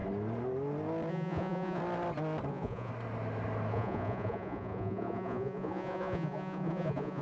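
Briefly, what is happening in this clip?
1000cc dune buggy's engine revving up and down as it is driven over sand, its pitch climbing and dropping several times with the throttle, over a steady rush of wind.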